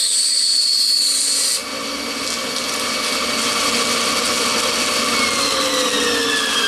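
Bandsaw running, its blade cutting through a strip of ablam shell laminate for about two seconds near the start, heard as a bright hiss over the motor's steady hum. In the last couple of seconds the saw winds down, its pitch falling steadily.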